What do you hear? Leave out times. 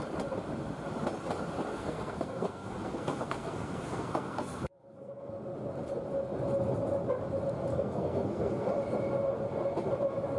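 Queensland Rail 2000 class rail motor running through tight curves, with a thin steady wheel squeal over the running noise of the wheels on the rails.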